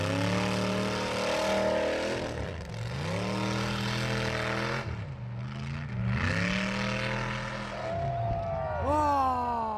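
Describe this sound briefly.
Mega truck engine revving hard over and over.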